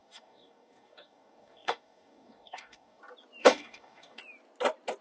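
Insulated electrical wires being pushed through a conduit connector into a metal breaker panel, knocking and rubbing against the enclosure: scattered clicks and scrapes, the loudest a sharp knock nearly three and a half seconds in, then a quick run of three near the end.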